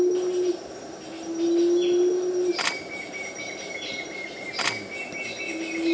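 Forest sounds: a low steady tone held about a second and a half and repeated, thin high steady tones and a few short chirps, and two sharp clicks about two seconds apart.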